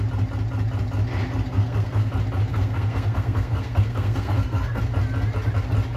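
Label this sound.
tractor engine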